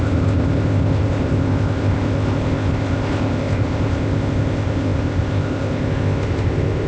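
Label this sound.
combine harvester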